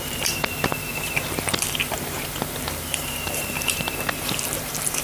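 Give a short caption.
Close-miked eating sounds of a person chewing rice, fish fry and papad eaten by hand, with scattered sharp clicks and light crunches of food and fingers.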